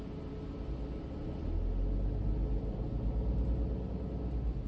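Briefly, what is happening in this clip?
Inside a MAN Lion's City 12C EfficientHybrid city bus under way: steady drivetrain rumble and road noise with a constant hum.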